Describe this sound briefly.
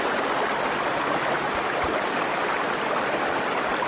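Shallow mountain stream rushing over stones: a steady, unbroken sound of running water.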